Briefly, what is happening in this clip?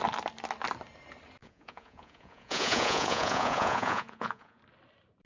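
Car tyre rolling over small orange candies, a scatter of sharp cracks and snaps.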